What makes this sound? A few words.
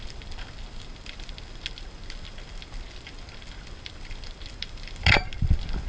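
speargun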